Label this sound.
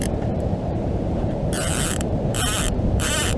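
fishing reel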